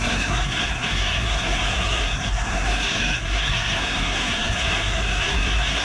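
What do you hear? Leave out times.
Cruiser motorcycle's engine running steadily while riding at road speed, with wind rushing over the microphone.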